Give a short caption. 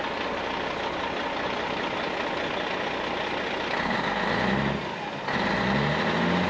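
Truck engine running under loud, dense road and cab noise.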